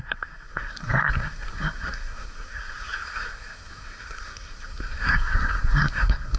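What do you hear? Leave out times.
Water sloshing and slapping against the nose of a stand-up paddleboard, heard close up at water level, in a steady run of irregular splashes.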